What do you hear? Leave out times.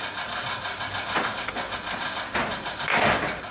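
Plastic handling sounds from an ear pad being fitted onto an Anker Soundcore Life Q35 headphone earcup: several brief rubs and clicks as the pad's backing is lined up and pressed onto the clips.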